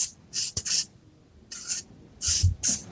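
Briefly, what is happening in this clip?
Marker writing on paper flip-chart sheets.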